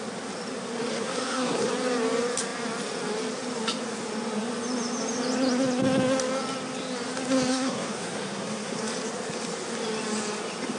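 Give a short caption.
A swarm of honeybees buzzing: a steady, dense hum from the mass of bees. It swells louder a few times as single bees fly close past.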